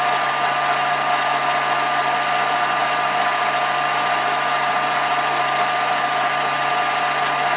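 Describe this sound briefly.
Holzmann ED750FD metal lathe running steadily at about 500 rpm, with a continuous motor and gear whine.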